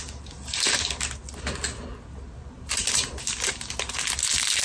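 Thin plastic wrappers crinkling as makeup brushes are pulled out of them: a short rustle about a second in, a pause, then a longer stretch of crinkling from about three seconds in.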